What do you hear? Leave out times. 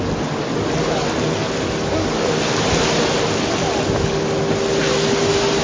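Sea surf washing steadily onto a beach.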